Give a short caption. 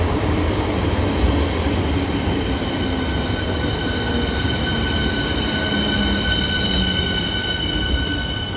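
Southeastern Class 465 Networker electric multiple unit running into the platform and slowing.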